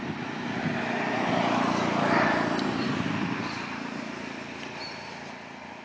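A motor vehicle passing by: its engine and road noise swell to a peak about two seconds in, then fade away.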